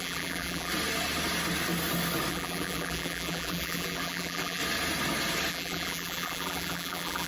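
A 2x72 belt grinder running, its sanding belt grinding the machete's handle slabs to shape: a steady motor hum under a broad, even sanding hiss.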